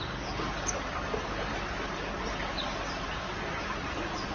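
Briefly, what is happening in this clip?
Low steady background hiss with scattered short, high bird chirps.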